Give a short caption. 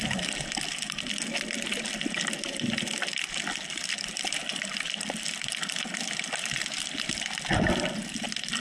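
Water sloshing and bubbling around a snorkeler's GoPro.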